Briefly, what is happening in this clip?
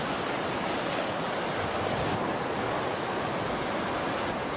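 Steady rush of moving water, a continuous even noise with slight swells in level.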